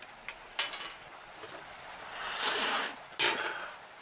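Light taps and clinks on a silver serving tray on a metal patio table, with a short hiss of about a second in the middle and one sharp clink with a brief ring about three and a half seconds in.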